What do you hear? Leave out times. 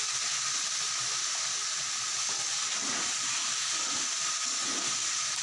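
Food frying in oil in an aluminium kadai on a gas stove: a steady sizzle while a spoon stirs and scrapes the pan, with a few sharp metal clinks.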